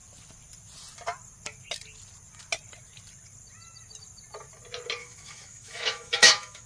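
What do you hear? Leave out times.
Steady high-pitched insect chorus of crickets, with scattered clinks and knocks from a small brass water pot handled against a brass bucket.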